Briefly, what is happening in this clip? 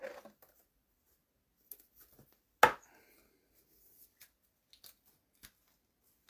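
Trading cards and packs being handled.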